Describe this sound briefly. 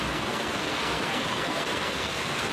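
Steady rush of flowing water, a hill stream or waterfall.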